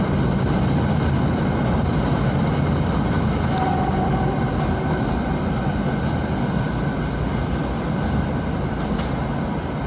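Freight train wagons rolling away on the rails: a steady low rumble of wheels on track that slowly fades as the train recedes.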